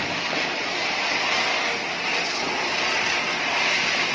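Ground firework spraying sparks, giving a steady rushing hiss.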